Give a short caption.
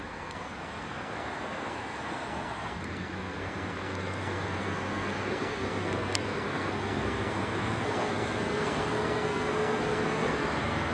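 Steady road traffic noise that grows gradually louder.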